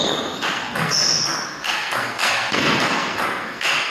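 Table tennis rally: the celluloid ball struck by rubber-faced bats and bouncing on the table, about two sharp ping-pong clicks a second, some with a short high ring.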